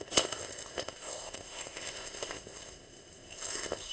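Plastic rice paddle stirring and scooping cooked multigrain brown rice in a rice cooker's inner pot: faint, scattered soft crunching and scraping, a little busier near the end. A single sharp click about half a second in.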